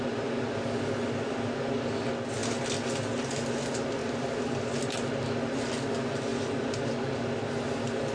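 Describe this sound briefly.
Steady electrical fan hum from bench equipment.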